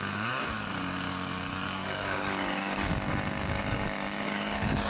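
Small single-cylinder engine of a radio-controlled model airplane running at idle; its pitch steps up slightly about half a second in and then holds steady. From about three seconds in, low rumbling and a few thumps come over it as the plane is handled.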